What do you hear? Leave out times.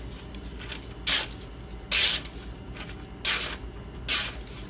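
Knife blade drawn across a strop charged with white compound: about four long, even strokes.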